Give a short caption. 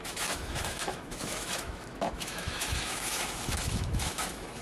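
Glad Press'n Seal plastic wrap crinkling and crackling as it is stretched over a plastic egg box and pressed down by hand, a run of irregular sharp crackles.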